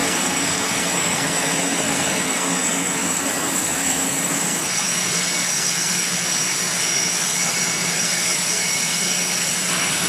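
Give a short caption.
F/A-18 Hornet jet engines running on the ground.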